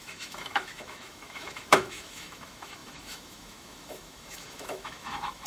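Plastic clicks and knocks as coolant hoses are pressed into their plastic retaining clips around a car's coolant expansion bottle, with one sharp, loud snap about one and a half seconds in.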